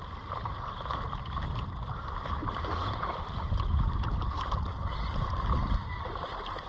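Sea water lapping and sloshing against a fishing kayak's hull, a steady watery wash with a low rumble underneath.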